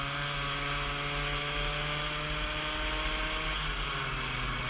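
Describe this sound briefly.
Go-kart engine running under load.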